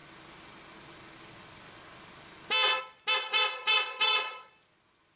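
Aftermarket PIAA snail (trumpet-spiral) horn pair, low and high tone, sounded in four blasts: one of about half a second, then three short quick toots.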